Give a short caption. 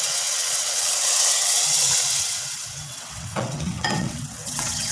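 Chicken pieces sizzling in a metal pot, stirred now and then with a spatula scraping the pot.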